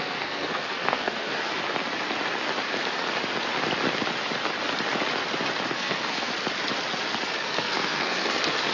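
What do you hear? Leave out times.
Heavy rain falling steadily: a dense, even hiss with scattered louder drops.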